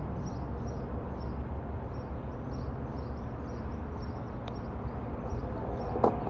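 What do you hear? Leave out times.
Outdoor railway platform ambience with no train passing.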